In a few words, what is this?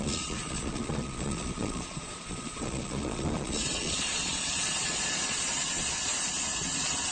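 concrete saw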